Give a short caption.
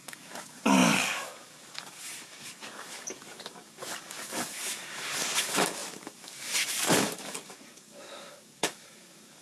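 Handling noise from a handheld phone being moved about in a small room: scattered rustles, clicks and knocks.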